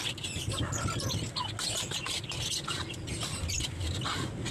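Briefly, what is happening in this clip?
A metal spatula clinking and scraping against an aluminium pot as sautéed spice paste is added to boiling chicken broth and stirred in: a scatter of light clicks and taps throughout.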